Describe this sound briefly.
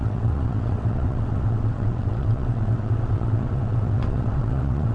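Car driving steadily at about 25 to 30 mph, a low steady hum of engine and road noise heard from inside the cabin.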